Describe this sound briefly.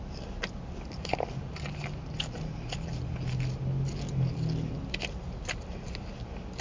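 Close mouth sounds of chewing crunchy lettuce salad, many short crunches and smacks, with a metal fork scraping a plastic takeout container, over a steady low hum.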